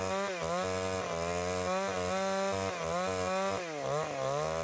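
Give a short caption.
Two-stroke gasoline chainsaw cutting through a log.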